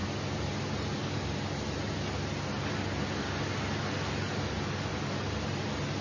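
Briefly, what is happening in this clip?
Steady, loud drone of machinery running on the barge during unloading: a low engine hum under an even rushing noise, with no change throughout.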